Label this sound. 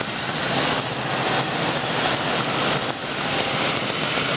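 snowmobile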